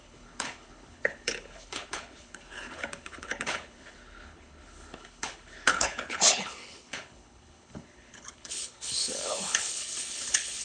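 Metal measuring scoop working in a glass flour canister and a stainless steel mixing bowl: scattered clinks, taps and scrapes of metal on glass and steel, with a soft rushing hiss of flour tipped into the bowl about nine and a half seconds in.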